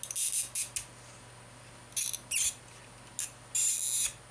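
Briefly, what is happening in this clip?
Plastic segments of a Rubik's Snake being twisted by hand: irregular sharp clicks as the wedges turn and snap into place.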